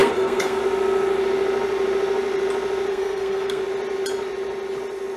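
KitchenAid Classic stand mixer switched on about a third of half a second in, its motor then running with a steady hum as the paddle beats chocolate buttercream. A few light clicks sound over it.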